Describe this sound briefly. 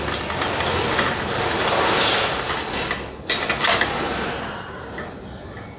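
Metal clinks, taps and tool clatter as a Stihl MS 660 chainsaw's engine is taken apart by hand, with scattered small knocks throughout.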